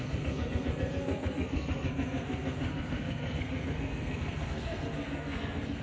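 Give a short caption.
Tractor diesel engine running steadily at idle.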